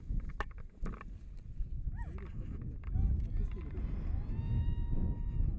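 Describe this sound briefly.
Wind rumbling on a helmet camera's microphone as a tandem paraglider launches.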